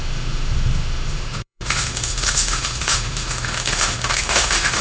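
Plastic wrapper of a Panini Mosaic football card pack being torn open and crinkled in the hands, with dense crackling from about two seconds in after a brief dropout in the audio.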